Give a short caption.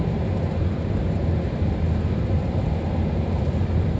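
Steady low rumble of tyre, road and engine noise inside a car's cabin while driving at motorway speed through a tunnel.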